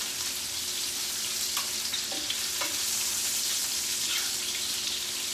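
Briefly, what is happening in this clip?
Cherry tomatoes and lemon zest frying on high heat in bacon fat and butter in a large pan: a steady sizzle with scattered spits and pops. A spatula stirs and scrapes through the pan.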